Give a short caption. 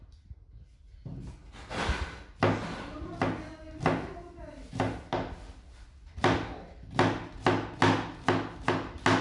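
Kitchen knife chopping an onion on a plastic cutting board.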